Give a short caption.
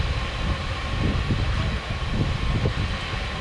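Steady machinery rumble carrying a constant high hum, with gusts of wind buffeting the microphone in the low end.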